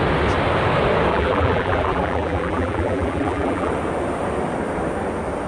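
Twin jet engines of a US Navy F/A-18 in full afterburner on its takeoff roll: a loud, even roar that slowly fades as the jet lifts off and climbs away.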